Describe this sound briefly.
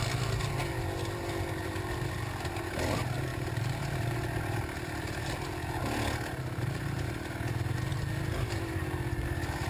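Kawasaki KX250 two-stroke dirt bike engine running under load, its pitch rising and falling with the throttle.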